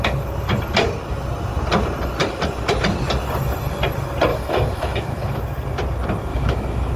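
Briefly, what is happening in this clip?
Kobelco SK200 hydraulic excavator's diesel engine running steadily under digging load.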